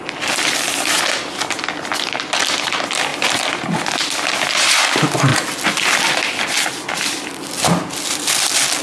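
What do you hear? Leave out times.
Clear plastic garment bag crinkling and a cotton T-shirt rustling as the bag is opened and the folded shirt is pulled out and spread flat.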